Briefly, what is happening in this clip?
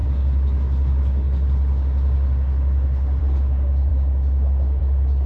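Diesel railcar's engine idling while it stands at the platform: a loud, steady low drone.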